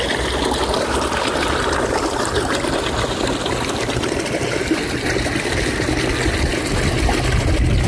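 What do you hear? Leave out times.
Water trickling and pouring steadily.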